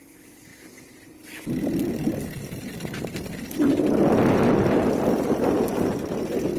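Wind rushing and buffeting over the microphone on a sailing yacht under way. After a quiet start with a faint low hum, the rushing comes in suddenly about one and a half seconds in and grows louder about three and a half seconds in.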